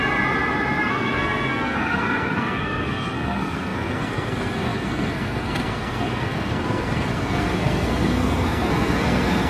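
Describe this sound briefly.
German two-tone emergency sirens (Martinshorn) from a police car and an ambulance, several alternating two-note patterns overlapping at once.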